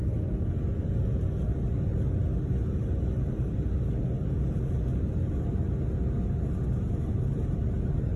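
Boeing 737-900's CFM56-7B jet engines at high thrust during the takeoff roll, heard from inside the cabin as a loud, steady rumble with a faint hum above it.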